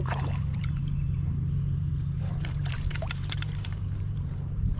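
Water splashing and sloshing, a few strokes about half a second in and a denser run of them from about two and a half to four seconds in, over a steady low rumble of flowing stream water.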